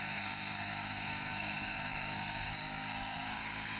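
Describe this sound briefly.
Engine-driven backpack sprayer's small engine running steadily while spraying, growing gradually fainter as the wearer walks away.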